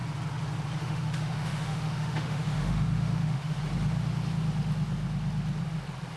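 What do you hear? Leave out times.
Jeep Cherokee XJ engine pulling under load through a rushing river, its pitch rising and falling with the throttle, over a steady rush and splash of water around the wheels.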